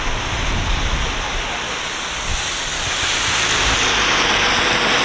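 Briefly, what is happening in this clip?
Wind rushing over the microphone, and a delivery van driving past on a wet road.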